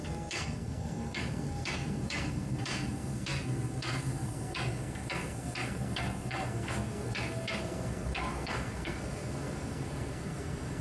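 Metal spatula and scraper clacking and chopping on a steel flat-top griddle, sharp irregular strikes about two a second that stop about nine seconds in, over a steady low hum.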